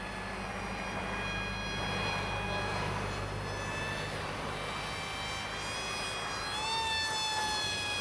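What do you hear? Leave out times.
Scratch-built corroplast radio-control plane's motor and propeller whining in flight overhead.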